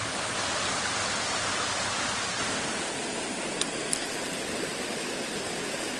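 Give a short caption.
Small river running over rocks in shallow riffles: a steady rush of flowing water.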